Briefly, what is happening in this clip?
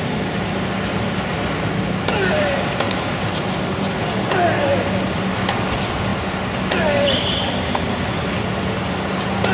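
Tennis stadium crowd ambience: scattered spectator voices over a steady low hum.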